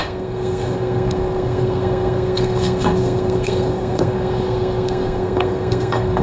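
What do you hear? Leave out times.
Kitchen knife slicing a raw baking potato on a wooden butcher-block board: scattered knocks as the blade cuts through and meets the wood.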